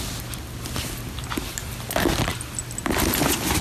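A hand rummaging among items inside a handbag: mostly quiet at first with one click, then rustling and sharp clicks growing louder near the end as things are moved about in the bag.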